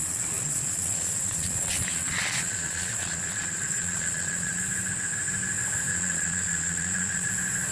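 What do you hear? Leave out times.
Night chorus of crickets: a steady high trill at two pitches, one very high and one lower, over a low steady rumble.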